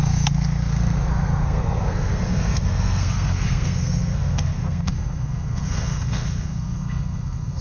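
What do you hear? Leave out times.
Motor vehicle engine running close by, a steady low rumble with a few sharp clicks over it.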